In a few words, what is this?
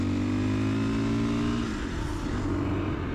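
dirt bike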